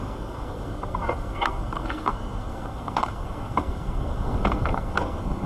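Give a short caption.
A bicycle ridden slowly over city pavement.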